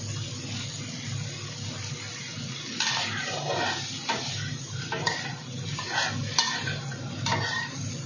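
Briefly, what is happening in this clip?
Shell-on shrimp sizzling in a pan over low heat.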